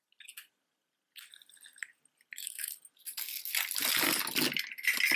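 Costume jewelry clinking and rattling as pieces are handled and sorted through: a few light clicks first, then a louder jumble of jingling metal and beads from about two and a half seconds in.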